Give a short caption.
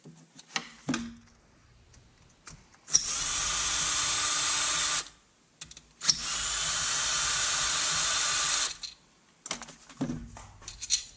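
A power driver spins out the bolts on a Yamaha YXZ1000 transmission case half.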